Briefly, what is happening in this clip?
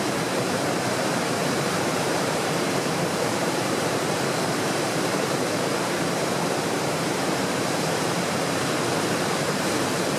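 Tidal rapids rushing steadily: fast current and whitewater breaking over a large standing wave, an even, unbroken rush of water.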